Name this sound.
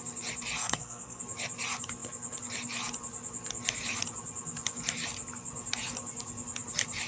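vegetable peeler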